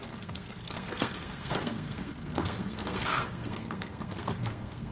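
Paper rustling and crinkling as it is handled, with scattered light clicks and knocks throughout.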